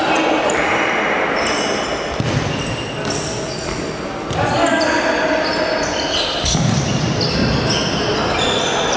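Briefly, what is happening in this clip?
Futsal play on a wooden hall floor: players' shouts and calls echoing in a large sports hall, with the ball thudding as it is kicked and bounces.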